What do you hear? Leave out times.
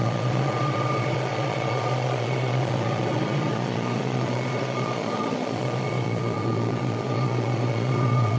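1979 Kirby Tradition upright vacuum cleaner running steadily while being pushed back and forth over carpet: a steady low hum with a thin high whine above it, with a few faint knocks as it moves.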